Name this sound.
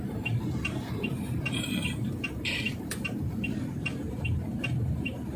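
turn signal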